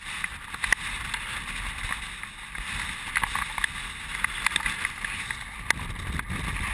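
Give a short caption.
Strong gusting wind on the camera microphone, a steady loud rush with a low rumble and scattered sharp knocks.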